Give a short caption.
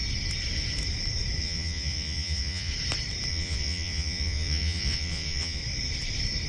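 Crickets chirring steadily at a high pitch over a low rumble, with scattered faint clicks.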